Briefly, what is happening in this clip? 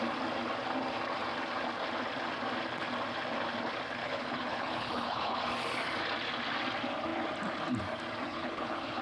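Hot oil in an aluminium turkey-fryer pot sizzling steadily after the turkey has been lifted out.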